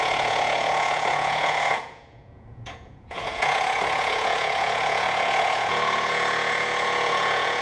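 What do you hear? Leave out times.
Cordless impact wrench running bolts on a truck's rear air suspension bracket in three long rattling runs, with short metal clanks between them.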